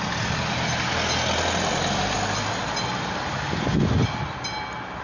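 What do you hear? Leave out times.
A level-crossing warning bell strikes again and again in quick pairs of ringing strokes.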